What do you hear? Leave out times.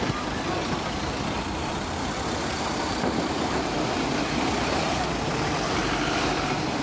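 Distant fireworks: a few faint, sharp pops.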